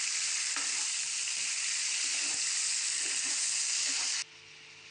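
Chicken pieces sizzling loudly as they fry in hot oil in a pan. The sizzle cuts off abruptly about four seconds in, leaving a much quieter background.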